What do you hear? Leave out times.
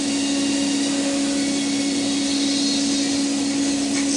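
Steady low machine hum, with faint scraping and a few light clicks as a utility-knife blade strips the sheath from a thin 1 mm wire.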